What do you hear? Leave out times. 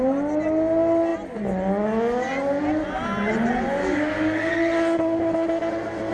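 BMW E30's M20 straight-six revving hard over and over, its pitch climbing and dropping, with long steady holds at high revs, as the rear tyres spin and squeal on the paving.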